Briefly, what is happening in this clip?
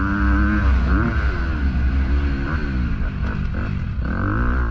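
2022 KTM 250 SX-F's single-cylinder four-stroke engine revving up and down under throttle and gear changes while riding a motocross track.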